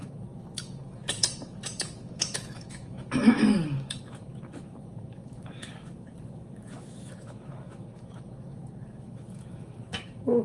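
Close-miked eating sounds: wet mouth clicks and lip-smacking while chewing and licking fingers. About three seconds in comes a short hum of the voice falling in pitch, and near the end another brief one.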